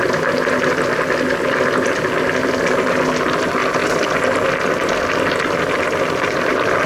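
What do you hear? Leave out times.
Water with spaghetti at a rolling boil in a large stainless steel pot: a steady bubbling hiss dotted with many small pops.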